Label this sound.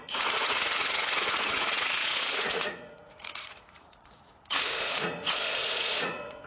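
impact wrench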